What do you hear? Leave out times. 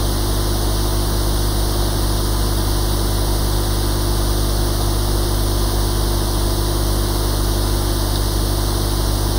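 Hot air rework station blowing steadily over a constant electrical hum, heating a touch IC on a phone logic board to desolder it.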